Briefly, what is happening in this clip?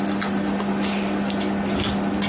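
Eating by hand from a steel plate: scattered soft clicks and taps of fingers on the metal plate and mouth sounds of chewing, over a steady low hum.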